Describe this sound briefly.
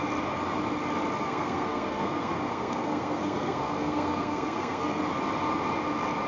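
Passenger ferry's engines and machinery running steadily as the ship comes in to berth: an even, loud drone with a steady hum in it.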